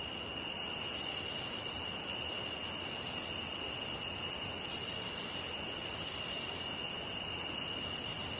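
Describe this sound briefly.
Steady chorus of insects, two constant shrill tones, one very high and one lower, running without a break over a faint hiss.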